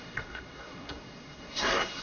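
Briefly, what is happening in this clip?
Cordless drill-driver running into the wooden railing: three short bursts that spin up and down.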